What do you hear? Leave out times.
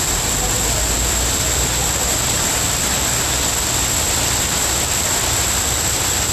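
Steady background hiss with a constant high-pitched whine and a low rumble underneath, unchanging throughout, with no distinct knocks or rustles standing out.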